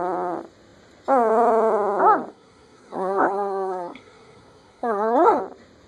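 Ten-day-old German Shepherd puppy whining in a series of four drawn-out calls, each about a second long with short pauses between; the last call sweeps up and back down in pitch.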